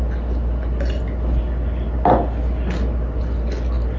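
A purple plastic cup set down on a wooden table: one sharp knock about halfway through with a brief ring after it, over a steady low hum.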